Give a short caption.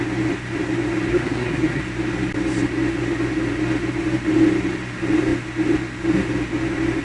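A steady mechanical hum with a few fixed tones, the strongest low and droning, dipping briefly now and then.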